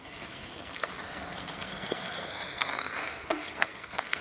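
Mountain bike tyres rolling over dry leaves and twigs on a dirt trail, faint and growing louder as the bike comes near, with several sharp clicks and knocks in the last second and a half.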